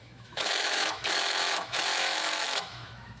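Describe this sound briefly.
DeWalt cordless impact driver driving screws into a 2x6 wooden rafter.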